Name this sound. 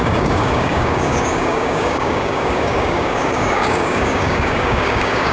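bird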